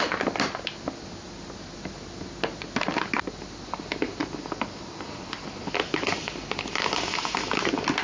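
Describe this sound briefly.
Plastic bag of brown rice crinkling as it is handled close to the microphone, in three bursts of crackling with short pauses between.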